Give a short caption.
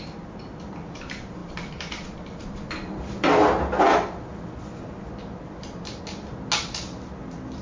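Handling noise from a scooter wheel and tire being worked by hand: scattered clicks and knocks.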